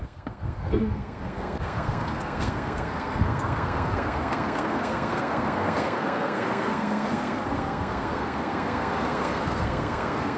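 Steady street traffic noise that comes up about one and a half seconds in and holds evenly, with a brief voice sound just before it.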